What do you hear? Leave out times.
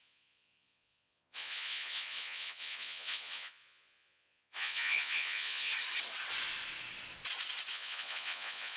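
Compressed-air blow gun blasting at an automatic transmission and transfer case to blow them clean.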